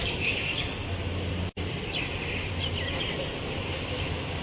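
Small birds chirping in short scattered calls over a steady low background hum, with a brief break in the sound about one and a half seconds in.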